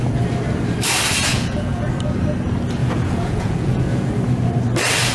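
Two short, loud hissing bursts about four seconds apart over a steady low hum.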